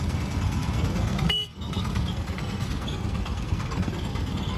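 Busy street traffic heard from a moving rickshaw: a steady low rumble of engines and road noise, with a few short vehicle horn toots. The sound dips sharply and briefly twice.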